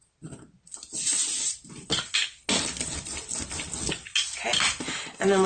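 Paper and cardstock being handled on a tabletop: rustling and scraping that starts about half a second in, with scattered clicks and one sharp click a little under two and a half seconds in.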